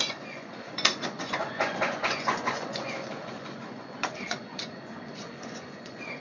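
Square steel tubing and magnetic welding clamps being handled on a frame: a couple of sharp metal knocks as the tube is set in place, then lighter clicks and clatter as the magnets are put on.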